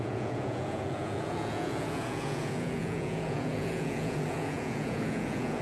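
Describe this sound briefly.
A field of dirt-track stock cars racing around the oval, their engines running together in a loud, steady drone.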